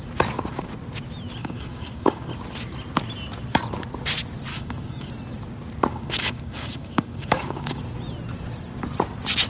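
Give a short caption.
Tennis ball rally on a wet hard court.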